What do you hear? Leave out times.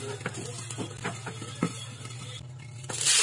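Egg frying in a covered frying pan, crackling with scattered small pops.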